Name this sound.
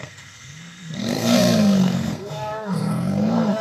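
lion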